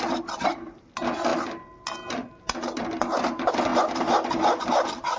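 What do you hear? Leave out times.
A perforated steel spatula scrapes and stirs a thick spice paste around a steel kadhai.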